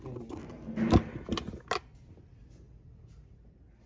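A handful of sharp clicks and knocks from a coaxial car-audio speaker being handled against a plastic fairing speaker pod, bunched between about one and two seconds in, the loudest just after one second.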